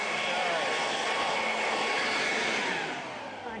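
Electric leaf blower running steadily, a rushing of air with a thin whine, blowing a streamer of toilet paper into the air. It winds down in the last second.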